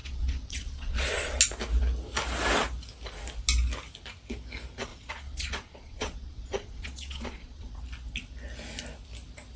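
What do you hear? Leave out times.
Close-up eating sounds: ramen noodles and kimchi being chewed, with many small wet clicks. Wooden chopsticks and spoon knock against the bowl now and then.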